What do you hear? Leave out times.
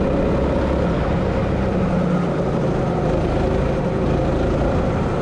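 A 16 bhp go-kart engine running hard, heard from the driver's seat, its pitch rising and falling with the throttle through the corners, over a steady rushing noise.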